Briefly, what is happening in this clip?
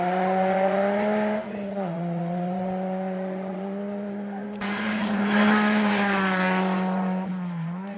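Rally car engines at full throttle.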